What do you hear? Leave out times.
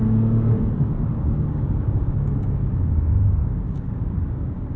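The 2020 Maserati Levante GranSport's twin-turbo V6 is heard from the driver's seat through in-ear binaural microphones. It runs steadily under light load.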